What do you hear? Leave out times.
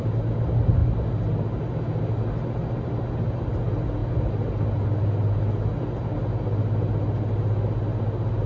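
Hunter 2nd Century ceiling fan running with a steady low motor hum.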